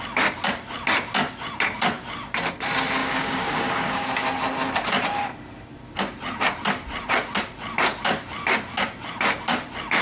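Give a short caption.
HP OfficeJet Pro 8210 inkjet printer printing a two-sided page. A motor whirs as the paper feeds.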